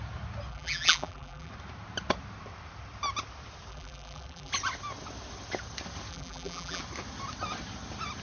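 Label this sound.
squeaky toy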